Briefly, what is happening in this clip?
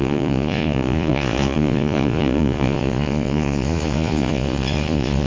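Narrow-gauge park railway train running along the track, heard from its open-sided carriage.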